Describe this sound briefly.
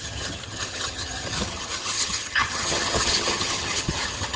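A troop of gray langurs moving about on a plastic tarp and dry leaf litter: irregular rustling and crackling of leaves and plastic.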